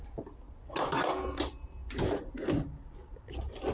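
Metal clanks and rattles of an ambulance's sliding stretcher loading platform being pulled out and shifted, a series of sharp knocks with a louder bang near the end.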